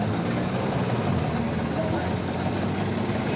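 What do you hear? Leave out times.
Diesel engine of a Mahindra 275 DI tractor running steadily at low speed, close by, as it tows a tanker trailer.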